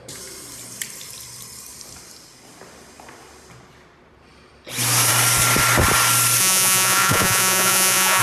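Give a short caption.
Dyson Airblade V (HU02) hand dryer blowing a loud jet of air, with a steady hum and a thin whistling tone.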